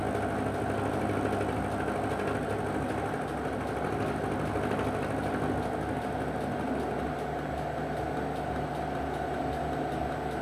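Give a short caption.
Vertical milling machine running with an end mill cutting a curved recess into two mild-steel bars.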